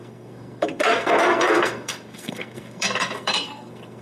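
Metal and hard plastic parts of a bulk candy vending machine clattering and clinking as the machine is closed and locked back up after the coins are emptied: two bouts of clatter, about a second in and again around three seconds.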